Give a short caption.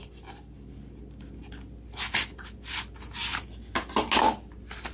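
Cardboard phone-case box being torn open at its pull tab and the clear plastic case slid out of its packaging.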